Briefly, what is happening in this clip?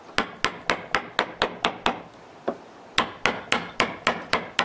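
Wooden mallet striking the handle of a carving gouge as it cuts out the bowl of a wooden ladle.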